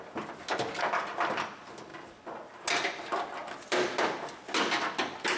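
Scattered clicks and light knocks of a wiring harness and its plastic clips being pulled loose and fished out of a bare GMC Yukon door shell. The sharpest clicks come about two and a half seconds in, just past four, and near the end.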